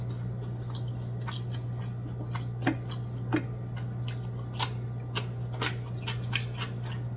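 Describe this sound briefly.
Person chewing a mouthful of mussel meat and rice.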